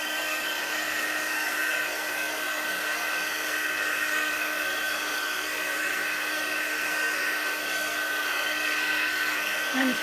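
Handheld craft heat tool (embossing heat gun) running steadily: a rush of hot air with a constant high-pitched fan whine, drying wet watercolor paper.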